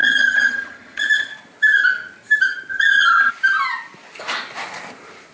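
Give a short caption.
Cockapoo puppy whining: about six short, high-pitched whimpers in a row, the last sliding down in pitch.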